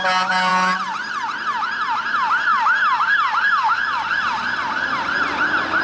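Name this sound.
fire engine siren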